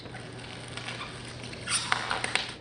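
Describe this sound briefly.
Metal handling noise as a door operator's motor-gearbox assembly is lifted out of its aluminium header track: a few light clicks and knocks.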